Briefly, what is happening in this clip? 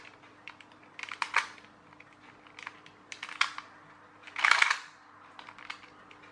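Plastic gears in a clockwork toy tractor's gearbox clicking irregularly as the mechanism is turned by hand.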